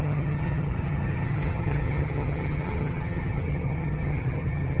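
Scania L94UB city bus heard from inside the passenger cabin while it drives: its diesel engine's steady drone mixed with road and tyre noise.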